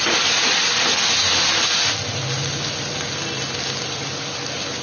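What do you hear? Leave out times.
Fenugreek leaves frying in oil in a stainless steel pan.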